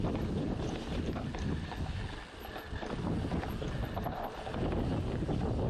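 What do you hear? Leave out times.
Wind buffeting the microphone of a camera on a moving mountain bike: a heavy, steady rumble, with scattered sharp clicks and rattles throughout.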